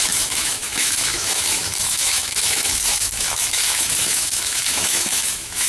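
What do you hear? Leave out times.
Scissors snipping through a plastic mailer bag while the plastic crinkles and rustles as it is handled and pulled open, in irregular crackles and clicks.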